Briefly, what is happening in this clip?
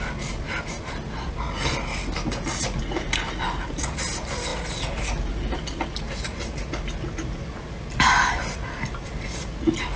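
A person eating hot pot close to the microphone.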